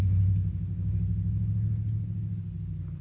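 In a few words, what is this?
cat purr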